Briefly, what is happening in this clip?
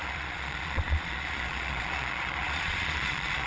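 Steady rush of airflow and wind over the microphone of a camera mounted on a hang glider in flight, with a few short, sharp knocks scattered through it.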